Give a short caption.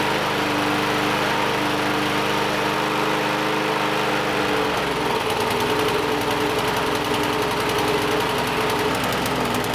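A cordless drill spins a small lawn mower engine over to start it.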